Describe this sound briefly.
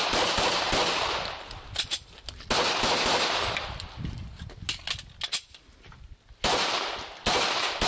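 Pistol shots fired in a timed practical-shooting stage run.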